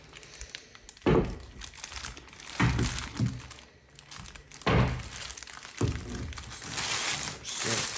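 A heavy, plastic-wrapped ALX ported twin engine knocking down onto a glass-topped table three times, the third knock the loudest. From about five and a half seconds in, its plastic bag crinkles and rustles as it is pulled open.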